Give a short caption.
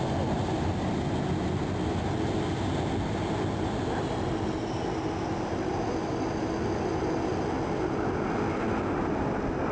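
Panavia Tornado's twin RB199 turbofan jet engines running steadily.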